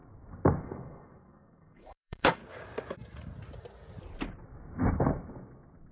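Skateboard wheels rolling on concrete, with several sharp clacks of the board striking the ground as the skater pops the tail and lands.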